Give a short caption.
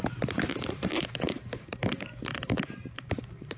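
Slime being squished and pulled by hand, giving irregular crackling clicks and pops.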